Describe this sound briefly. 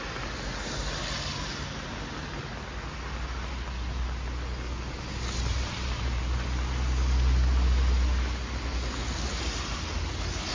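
Rainy street traffic.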